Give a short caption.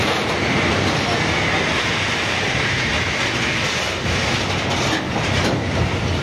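Container freight train's wagons rolling past at close range: a steady rumble of steel wheels on the rails, with clicks as the wheels cross rail joints.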